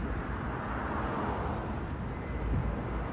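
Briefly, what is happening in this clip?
Boeing 737 jet on low approach, the rushing rumble of its engines growing steadily louder as it comes overhead.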